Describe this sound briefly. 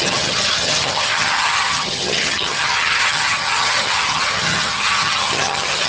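Handheld shower head spraying water over a wet cat's fur and into the bathtub, a steady hiss of running water.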